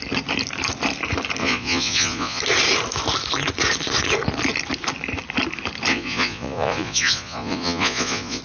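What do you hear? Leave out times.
Close-miked eating sounds: chewing and crunching bites into crispy flake-coated fried chicken.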